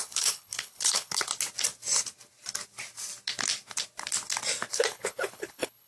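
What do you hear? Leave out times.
Dachshund biting and tearing at a clear plastic bottle with its bottom ripped open, the plastic crinkling in quick, irregular crackles as she works to get at the treats inside.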